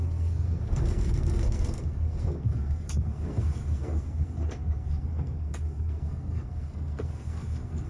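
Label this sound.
gondola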